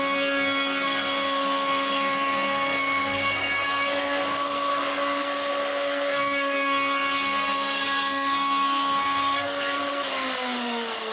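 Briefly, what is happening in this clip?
Electric router on a flattening sled running at a steady high whine, its bit cutting across a round of wood and epoxy resin.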